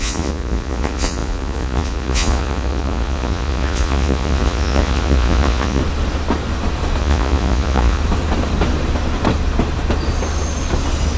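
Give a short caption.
Passenger train cars rumbling and rattling along the track, heard from an open vestibule.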